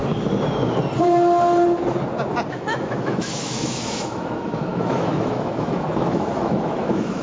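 Ghost train ride car running along its track with a steady rumble. About half a second in, a steady horn-like tone sounds for about a second, with a few clicks after it. A loud hiss follows for about a second, roughly three seconds in.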